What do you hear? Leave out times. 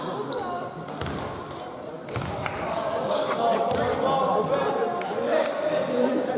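A basketball bouncing on a sports-hall floor during play, with players' voices calling out, in the echo of a large hall.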